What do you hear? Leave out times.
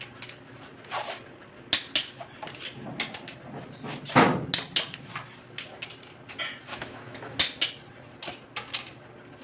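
Sharp metallic clicks and clinks from a long torque wrench and its socket working the cylinder head bolts of a Mitsubishi 4D34 diesel engine. They come irregularly, with a quick run of clicks late on, as the head bolts are torqued down.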